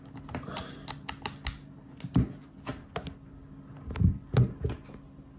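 Scattered small clicks and knocks from handling a feature phone and its USB cable on a rubber work mat. There are two or three louder thuds, about two and a half and four and a half seconds in.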